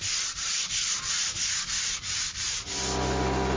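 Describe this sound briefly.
Hand-sanding an ironbark board: quick, even back-and-forth rubbing strokes.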